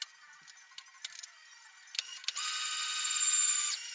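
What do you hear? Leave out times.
Milling machine table power feed: a few clicks.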